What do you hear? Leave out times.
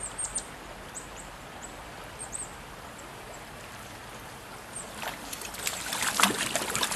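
Stream water running and trickling.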